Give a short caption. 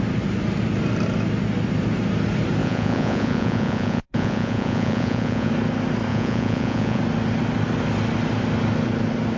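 A boat's engine running with a steady drone at constant speed.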